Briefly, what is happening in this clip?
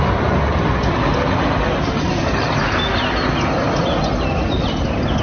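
Steady engine and road noise of a loaded car-carrier truck driving past.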